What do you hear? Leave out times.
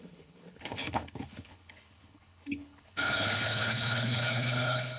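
LEGO electric motors and gear trains whirring at high speed in a run of short clips, each starting and cutting off abruptly.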